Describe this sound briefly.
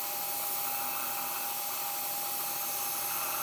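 CNC-converted Bridgeport milling machine running its half-inch three-flute carbide end mill at about 2,500 rpm, milling the contour of a hot-rolled steel part. It makes a steady high tone over a machine hum.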